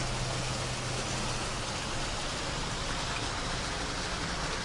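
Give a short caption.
Steady rush and splash of water from a backyard pool's wall spillways and jets pouring into the pool.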